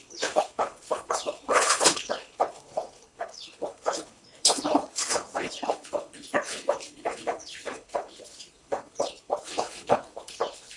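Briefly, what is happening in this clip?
Two people eating rice and egg bhurji by hand from steel plates: rapid, irregular chewing and lip-smacking, with fingers scooping and scraping the rice on the plates.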